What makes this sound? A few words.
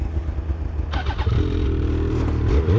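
snowmobile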